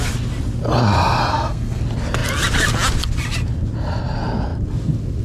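An angler's gasping breaths and a short grunt about a second in while he cranks a conventional reel against a hooked sturgeon, with a steady low hum underneath.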